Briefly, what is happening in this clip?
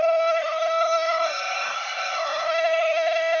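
Outdoor warning siren wailing.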